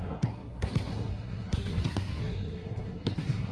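Balls being struck and bouncing on a hardwood gym floor: a string of irregular sharp thuds, about eight over the few seconds, over indistinct voices and the low rumble of the hall.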